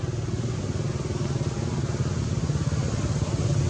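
A motor vehicle's engine running steadily, growing slowly louder as it comes closer.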